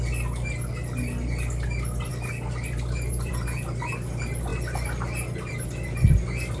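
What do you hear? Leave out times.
Clothes dryer running.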